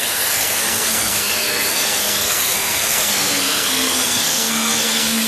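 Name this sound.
angle grinder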